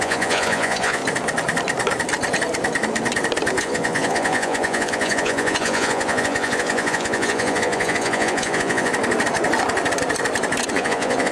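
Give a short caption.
A 1-inch scale live-steam 0-4-0 switcher and its riding car running steadily along the track: a continuous rapid rattling clatter of wheels and running gear, with a steady hiss.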